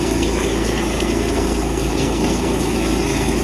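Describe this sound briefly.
Steady rush of water with a running boat engine underneath, heard aboard a small fishing boat at sea.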